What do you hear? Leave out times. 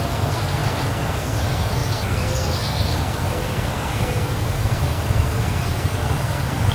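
Hilltop ambience: wild birds chirping here and there over a steady low rumble.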